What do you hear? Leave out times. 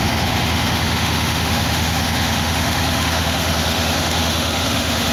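1962 Ford Econoline pickup's inline-six engine starting.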